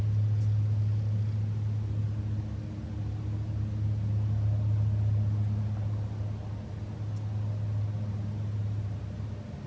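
Domestic cat purring steadily and close up, a low rumble that swells and eases every few seconds with its breathing.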